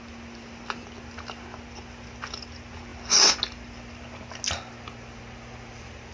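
Close-miked bite into a Dunkin' chocolate-glazed donut: one loud, short bite about halfway through, then a softer mouth sound about a second later, with a few faint clicks in between.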